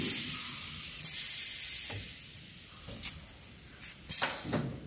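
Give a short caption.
Pneumatic window-profile corner machine cycling: several loud hisses of compressed air from its cylinders and valves.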